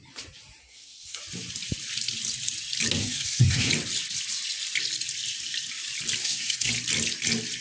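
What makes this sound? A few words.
running tap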